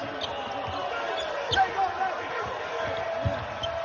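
Basketball dribbled on a hardwood court, with scattered sharp bounces, short sneaker squeaks and players' voices on the floor.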